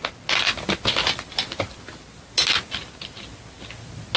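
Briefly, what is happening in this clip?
Small plastic clicks and clatters of art supplies being handled in their case.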